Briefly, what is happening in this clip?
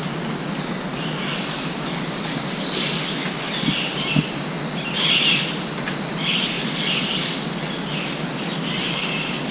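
Amazon rainforest ambience.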